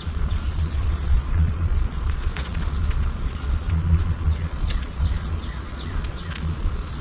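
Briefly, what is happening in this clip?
Insects singing one steady, high-pitched note throughout, over a low rumble of wind on the microphone, with a few faint clicks.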